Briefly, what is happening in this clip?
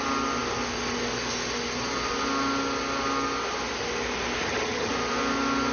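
Tormach CNC mill spindle machining an aluminium plate under a steady hiss of coolant spray.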